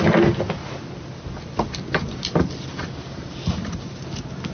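Rolls of washi tape being handled and set down: a louder clatter about half a second in, then a few light clicks and taps.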